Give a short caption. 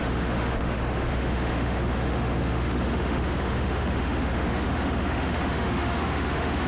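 Compact tractor engine running steadily and loud while the tractor mows grass.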